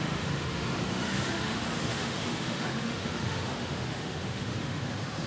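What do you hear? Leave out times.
Steady background noise of road traffic and vehicle engines, with faint voices under it.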